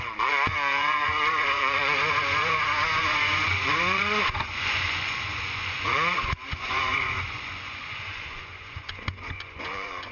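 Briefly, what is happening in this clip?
Motocross bike's engine, heard close up from the rider's helmet, revving up and easing off again and again as it is ridden around a dirt track.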